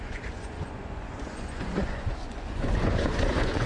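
Mountain bike riding fast down a muddy dirt trail: tyres rolling and skidding over the dirt, the bike rattling, and wind rushing over the microphone. It gets louder about three seconds in as the bike carves through a bermed corner.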